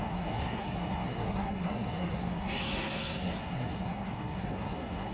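Diesel locomotive engine running steadily as the train moves slowly, with a short burst of air hissing from the brakes about three seconds in.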